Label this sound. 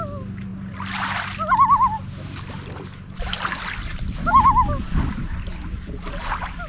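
paddling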